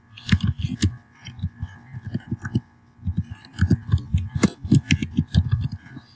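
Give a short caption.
Computer keyboard typing, quick keystrokes in several bursts with short pauses between.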